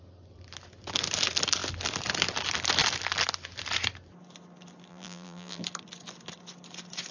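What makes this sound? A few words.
plastic wrapper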